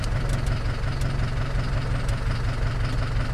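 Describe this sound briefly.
Vehicle engine running while driving up a lane.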